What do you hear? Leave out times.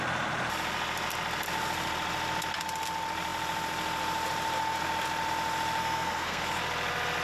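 A John Deere 2038R compact tractor's three-cylinder diesel engine runs steadily under working load while its grapple handles brush, with a few short clicks.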